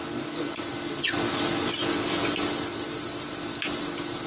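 Adhesive tape being pulled and pressed down over a plastic 96-well plate: a string of short crackly rips and light clicks, with a sharper click near the end.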